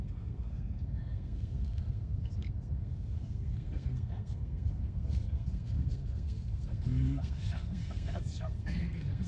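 Steady low rumble of an ICE high-speed train heard from inside the passenger cabin while travelling at speed, with a few brief, indistinct voices near the end.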